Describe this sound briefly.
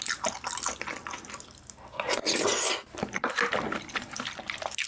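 Close-miked, wet mouth sounds of eating creamy pasta: chewing and smacking.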